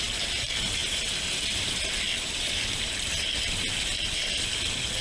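Steady running and splashing of water in a koi pond.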